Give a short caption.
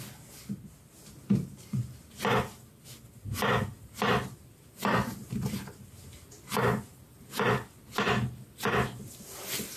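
Chef's knife cutting king oyster mushrooms into chunks on a wooden cutting board.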